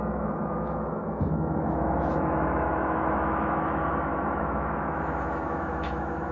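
Large gongs, Broder Oetken's 32- and 40-inch Triangel gongs, ringing in a dense, sustained wash of overlapping tones. A fresh strike about a second in swells the sound.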